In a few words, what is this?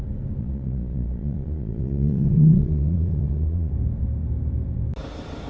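traffic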